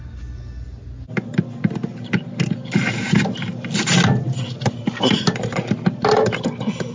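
Cordless drill driving a self-tapping screw through a transmission oil cooler's mounting bracket into a VW Vanagon's underbody, heard as irregular bursts of drilling and scraping with sharp metal clicks. The loudest crack comes about four seconds in.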